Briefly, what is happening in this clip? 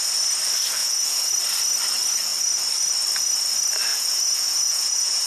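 Steady high-pitched insect chorus.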